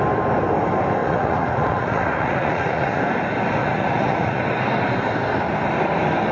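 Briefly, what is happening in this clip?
Jet aircraft engine noise from the airport apron: a steady, loud, continuous noise with no let-up.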